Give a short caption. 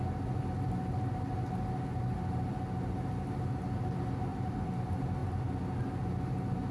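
Steady hum of an electric cooktop's cooling fan, with a constant whine held on one note, while chicken breasts fry quietly in a skillet.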